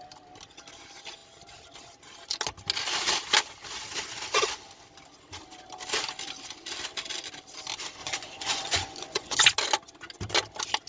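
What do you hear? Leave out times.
Irregular scraping, tapping and tearing sounds of hand work on plasterboard, in short scattered bursts with a few sharper knocks.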